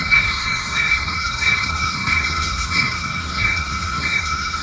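Locomotive bell from a DCC sound decoder, played through an N scale model locomotive's tiny speaker, ringing steadily at about one and a half strokes a second over a steady hum.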